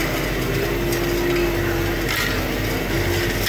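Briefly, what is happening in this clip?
Radio-controlled scale construction models working: a motor hum that steps up and down in pitch, over the hubbub of a crowded hall.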